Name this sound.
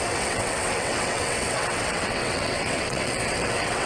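welding arc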